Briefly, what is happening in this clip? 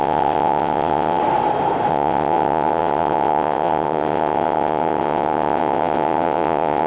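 Kawasaki C151 metro train running at speed, heard inside the car: a steady rumble of wheels on rail with a strong mid-pitched whine from the Mitsubishi GTO chopper traction drive.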